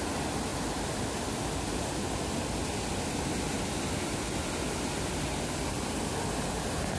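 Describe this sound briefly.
Fast mountain river rushing steadily, a constant full-range wash of water.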